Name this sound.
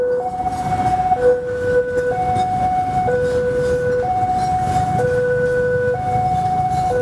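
level crossing alarm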